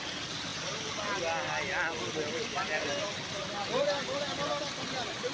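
Floodwater rushing down a road in a steady roar, with people's voices breaking in over it, loudest about four seconds in.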